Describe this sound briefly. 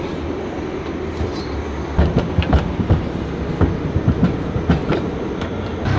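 A rolling pin knocking and clacking on a stainless-steel counter as luchi dough is pressed and rolled out.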